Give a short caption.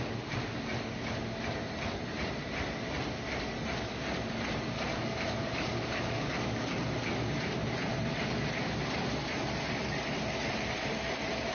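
LSD 700B automatic high-speed paper bag making machine running in production: a steady mechanical clatter of rapid, even clicking over a continuous hum.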